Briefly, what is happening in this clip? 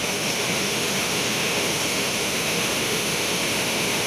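Heavy rain pouring down steadily, the drops splashing into mud and puddles.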